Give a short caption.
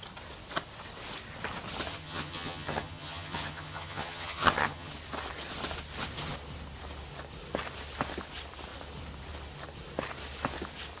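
Footsteps crunching irregularly over sand, grit and loose stone chips as someone walks with the camera.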